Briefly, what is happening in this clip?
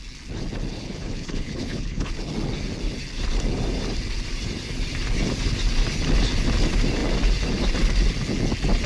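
YT Capra enduro mountain bike descending a dirt forest trail: tyres rolling over dirt, roots and stones, with frequent knocks and rattles from the bike over bumps and wind rushing on the camera microphone.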